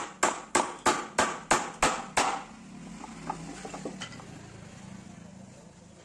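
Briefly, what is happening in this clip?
Small hammer nailing a plywood joint.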